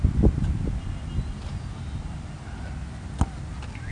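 Low, uneven rumble of wind on the microphone in open air, with a few faint knocks and one sharper knock a little before the end.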